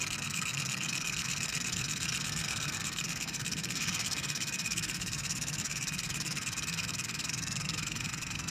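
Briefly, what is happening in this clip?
Laser engraver running a fast raster engraving job: the head scans rapidly back and forth with a dense whirring buzz over a steady fan hum.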